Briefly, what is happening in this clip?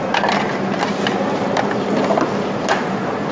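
Steady factory hum on a motorcycle assembly line, with a handful of sharp clicks and knocks from parts and tools being handled.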